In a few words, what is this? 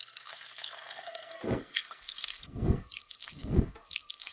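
food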